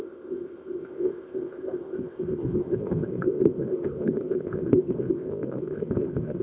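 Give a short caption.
Muffled underwater gurgling and rumbling of scuba divers' exhaled regulator bubbles, heard through an underwater camera housing.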